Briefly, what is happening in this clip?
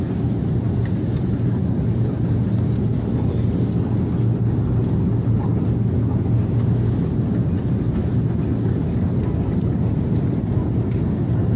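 Escalator running: a steady low mechanical hum and rumble from its drive and moving steps, with a couple of faint clicks.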